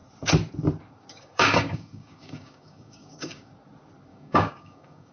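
Apples being cut with a plastic apple slicer-corer on a wooden cutting board, with the pieces handled on the board: about six separate sharp knocks, the loudest about one and a half seconds in.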